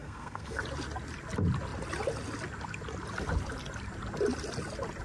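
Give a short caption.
Water lapping and trickling around a plastic kayak on a lake.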